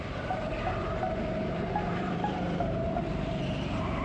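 Go-kart motor running at speed, a steady high tone whose pitch jumps up briefly several times and settles back, over constant road and tyre noise.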